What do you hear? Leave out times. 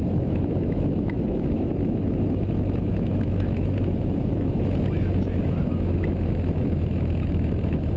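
BMW R1100GS boxer-twin engine running under way, with wind rushing over the microphone.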